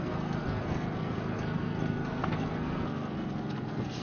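Pickup truck's engine running and revving up and down, heard from inside the cab as it drives over snow, with a short hiss near the end.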